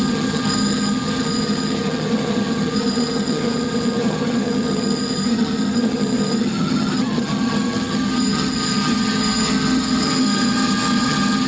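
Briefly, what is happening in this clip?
A multicopter's electric motors and propellers whining steadily, heard from on board the craft.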